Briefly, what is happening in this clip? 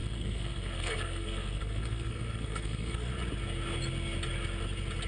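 Off-road buggy's engine running steadily as the buggy drives over a rocky trail, heard from inside the open cab.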